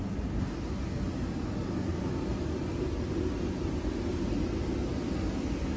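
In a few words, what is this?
traffic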